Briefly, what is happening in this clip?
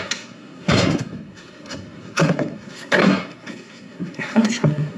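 Wooden frame strips being pulled apart and handled on a workbench: irregular knocks and clacks of wood against wood.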